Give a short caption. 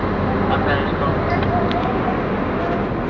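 Steady low mechanical drone, like engines or machinery running, with distant voices calling out now and then.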